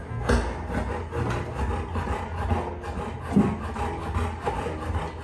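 Newfoundland dog eating from a steel bowl: steady crunching and chewing, with two louder clicks, about half a second in and about three and a half seconds in.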